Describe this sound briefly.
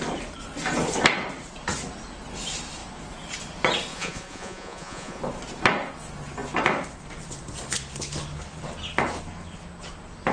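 A Rhodesian ridgeback puppy tussling with a broom: irregular scrapes, knocks and clicks of bristles, handle and paws on the floor.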